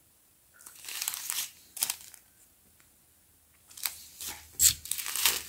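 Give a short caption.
Small clear plastic zip-lock bags of diamond painting drills being handled, crinkling faintly in short bursts with quiet gaps between.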